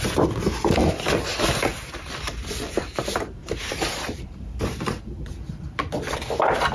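Sheets of card and patterned paper rustling and sliding on a table as they are handled, with a sharp knock about a second in and another loud rustle near the end.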